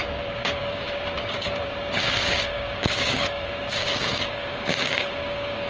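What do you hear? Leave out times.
Stick arc welding.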